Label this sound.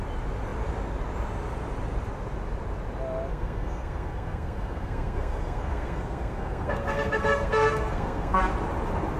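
traffic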